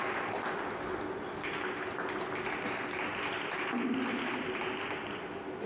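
Audience applauding in an ice rink, the clapping thinning out and fading, with a brief voice from the stands about three and a half seconds in.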